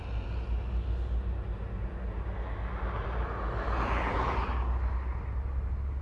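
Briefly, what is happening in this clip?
Highway traffic passing.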